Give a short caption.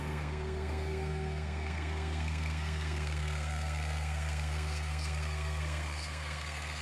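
Doosan DX55A mini excavator's diesel engine running steadily as the boom and bucket are worked, growing louder and quieter by turns.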